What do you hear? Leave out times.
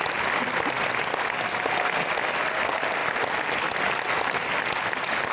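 Large audience applauding: many hands clapping in a dense, even stream that holds steady throughout.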